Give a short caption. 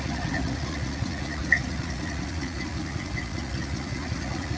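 1989 Chevy pickup's throttle-body-injected engine with a roller cam idling steadily, a low, even rumble with quick regular pulses.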